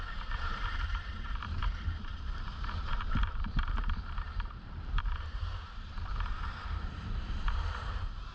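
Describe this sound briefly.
Wind buffeting the microphone of a downhill skier, with the steady hiss and scrape of skis sliding over packed snow and a few scattered ticks.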